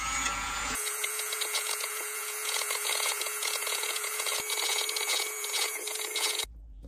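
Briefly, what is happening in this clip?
Electric hand mixer whipping cream in a stainless steel bowl.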